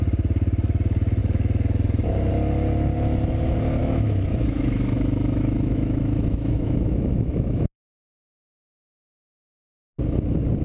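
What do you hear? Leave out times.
Honda XR650L's single-cylinder four-stroke engine running steadily under way, its note shifting a few times.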